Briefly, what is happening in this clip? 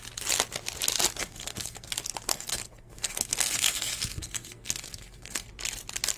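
Foil trading-card pack wrappers being torn open and crinkled, with short clicks from cards being handled.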